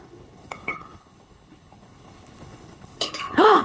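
An egg clinking faintly against a glass jar of water as it goes in, with a short ring about a second in. A woman's brief voiced exclamation follows near the end.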